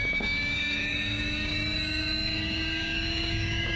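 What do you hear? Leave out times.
Losi Promoto MX RC motorcycle's electric motor and drivetrain whining, several high tones slowly rising in pitch over a low rumble, with a few light knocks.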